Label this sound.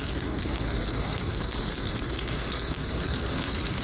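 welding arc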